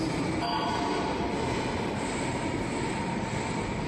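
Steady rushing background noise with a faint hum that sets in about half a second in; no distinct event stands out.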